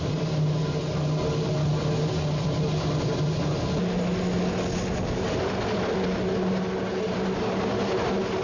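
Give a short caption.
Vintage Bernina Railway electric locomotive running, heard from on board: a steady hum from the traction motors and gearing over rail and running noise.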